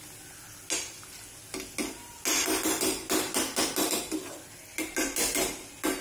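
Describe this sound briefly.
Spiced curry gravy sizzling in a black kadai, with a spoon scraping and knocking against the pan as it is stirred.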